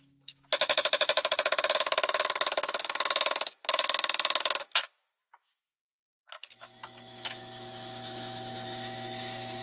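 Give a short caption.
Cobbler's hammer tapping rapidly on a braided leather-lace knife handle on a granite slab, pounding the lace to set it. After a short break.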